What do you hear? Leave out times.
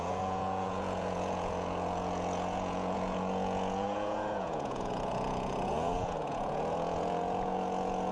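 Small gasoline engine of lawn-care equipment running steadily. Its speed sags and climbs back up several times.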